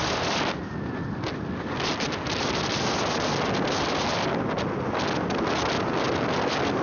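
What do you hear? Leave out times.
Wind buffeting the phone's microphone on a moving vehicle, loud and gusty throughout.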